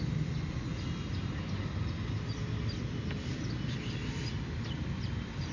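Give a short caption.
Outdoor ambience: a steady low rumble, with birds chirping throughout in short, high chirps.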